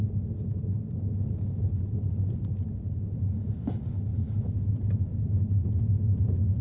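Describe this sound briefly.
Steady low rumble of a car driving slowly.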